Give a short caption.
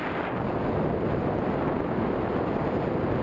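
Loud, steady rush of wind over the microphone of a hand-held action camera as a tandem skydiving pair descends through the air.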